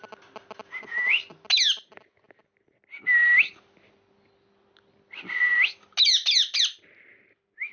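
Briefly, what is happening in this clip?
Young rose-ringed parakeet whistling and calling.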